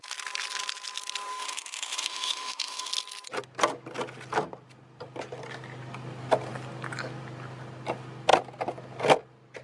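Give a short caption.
Box-cutter blade cutting through a thin plastic drink bottle, the plastic crackling and cracking in a long run of sharp clicks as it is sliced and bent.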